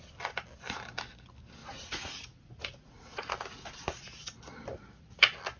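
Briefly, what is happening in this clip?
Pages of a large hardcover book being turned one after another: repeated short paper swishes and rustles as the sheets are lifted and laid flat.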